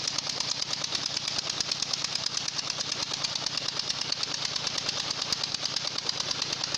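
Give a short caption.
Single-cylinder stationary diesel engine running steadily, with a fast, even knock that does not change in speed or level.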